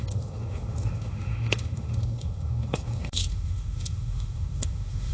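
Wood campfire (a long fire) crackling faintly, with scattered small pops and snaps over a low steady rumble, one sharper snap a little past the middle.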